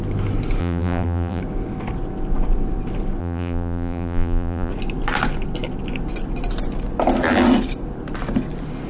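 Chewing a mouthful of spaghetti, with a knife and fork clinking and scraping against an aluminium foil takeout pan: a sharp click about five seconds in, then a louder scrape of about half a second near the end.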